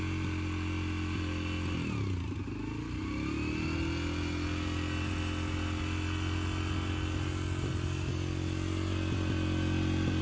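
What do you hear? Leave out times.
Yamaha TT-R125's single-cylinder four-stroke engine running at a high idle.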